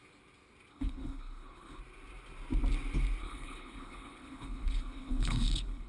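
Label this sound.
camera handling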